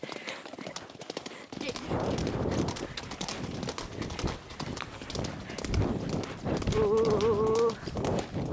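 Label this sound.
horse hooves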